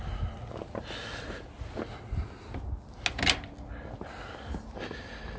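Light knocks and handling noise from walking with a handheld camera, with a sharp click or latch-like knock about three seconds in.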